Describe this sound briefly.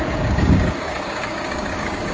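Tata Nexon diesel engine idling with a steady low rumble.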